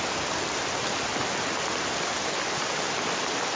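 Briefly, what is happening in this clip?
Steady rain falling, a dense even hiss.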